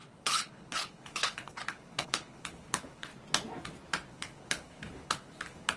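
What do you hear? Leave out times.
Floured bread dough being patted and slapped between the palms to flatten it into a round for bolani.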